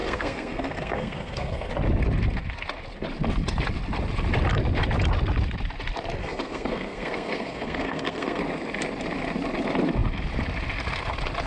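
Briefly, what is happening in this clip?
Wind buffeting the microphone in gusts, over the crunch and rattle of a mountain bike's tyres rolling across loose rock.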